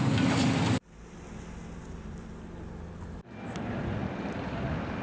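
Tracked excavator (a Hidromek 310) with its diesel engine running loudly, over clatter, for about a second and a half. It cuts off abruptly to a quieter steady rumble, which changes again about three and a half seconds in.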